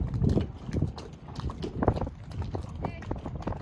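Wind rumbling on the microphone, with irregular knocks and slaps of choppy water against a floating boat dock.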